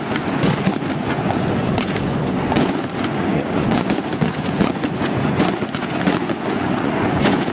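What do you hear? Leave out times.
Mascletà firecrackers going off nonstop.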